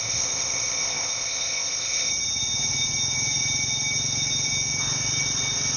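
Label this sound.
train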